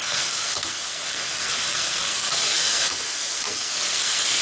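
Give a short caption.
Chicken breast and vegetables sizzling as they are stir-fried in a metal wok, with a steady frying hiss. A metal spatula scrapes and clicks against the pan over and over.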